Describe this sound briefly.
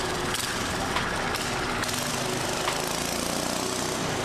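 Small gas engine of a homemade mini bike running as it is ridden, a steady rasping engine note with a few brief changes in level.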